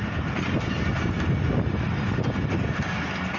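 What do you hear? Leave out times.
Pakistan Railways passenger coaches of the Jaffar Express rolling past, their wheels clicking steadily over the rail joints over a constant rumble.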